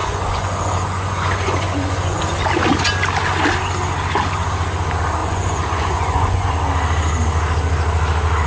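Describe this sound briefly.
Outdoor field ambience: a steady low rumble.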